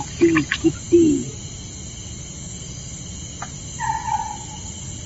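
Crickets and other night insects chirping steadily in a high, even drone. A few faint, short voice sounds come in the first second and a half, and a faint brief call about four seconds in.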